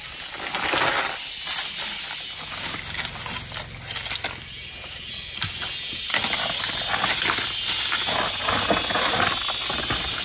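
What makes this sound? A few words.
footsteps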